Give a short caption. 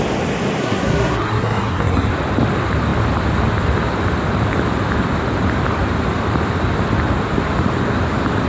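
Fast-flowing floodwater rushing steadily, with wind noise on the microphone.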